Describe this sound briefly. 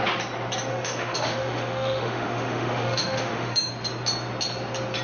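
Metal chopsticks and a metal spoon clinking and scraping against a ceramic bowl, a scatter of sharp clicks, over a steady background hum.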